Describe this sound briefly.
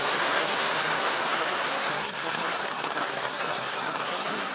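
Strings of firecrackers going off without a break.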